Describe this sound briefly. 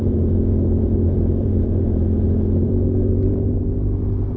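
Polaris RZR Turbo side-by-side's turbocharged twin-cylinder engine running under way, heard from the cab with wind and road noise.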